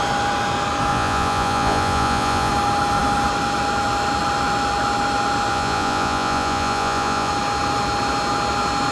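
Handheld Ranger craft heat gun running steadily, a constant motor whine over the rush of its fan's air, aimed at a clay piece to cure it.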